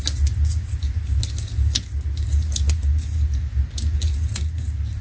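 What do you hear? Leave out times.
Hands handling thin wires and electrical tape at a small plastic plug connector, making frequent small clicks and crinkles. A steady low rumble runs underneath.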